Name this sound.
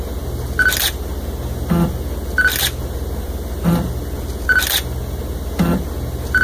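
camera shutter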